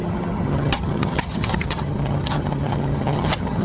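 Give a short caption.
A Jeep pickup truck's engine and exhaust, heard from inside the cab while driving. The pitch climbs and drops several times as the truck speeds up and shifts gears. Scattered knocks and rattles come through.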